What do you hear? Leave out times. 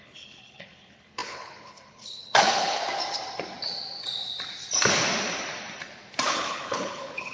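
Badminton rackets striking a shuttlecock in a rally.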